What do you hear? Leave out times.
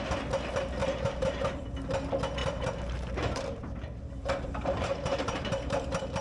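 Hydraulic excavator digging into a rocky cut slope.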